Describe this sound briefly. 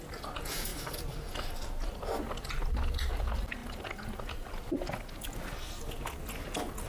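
Close-up eating sounds of two people eating rice, luchi and chicken curry with their hands: irregular wet chewing, lip smacks and biting.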